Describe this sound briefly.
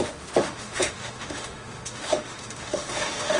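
Kitchen knife sawing through the crisp panko crust of a freshly fried chicken cutlet.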